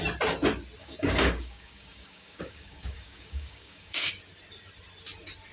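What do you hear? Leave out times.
Household knocks and clatters.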